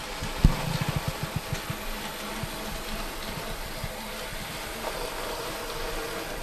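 Graham Farish N gauge 57xx pannier tank locomotive running on track, its small electric motor giving a steady whir. There is a sharp click about a second in and a run of light ticks over the next two seconds. The locomotive has a newly fitted DCC decoder and is still bedding in.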